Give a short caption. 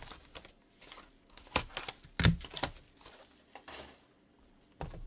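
Crinkling and rustling of plastic and paper as trading cards and their packaging are handled.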